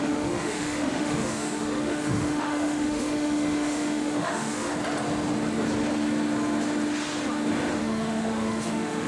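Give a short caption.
Automated production cell running, with a Tecno Matic gantry robot working.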